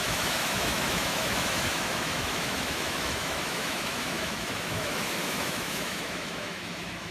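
Sea surf washing against a rocky cove, a steady rushing of waves, with wind buffeting the phone's microphone. The rush softens a little near the end.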